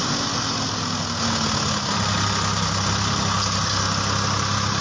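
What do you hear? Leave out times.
Diesel engines of two Swaraj 744 FE tractors running under heavy load together, towing a loaded trolley stuck in deep mud.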